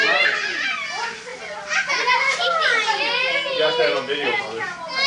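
Several children's voices chattering and calling out over one another, high-pitched and overlapping, with a brief held high-pitched cry near the end.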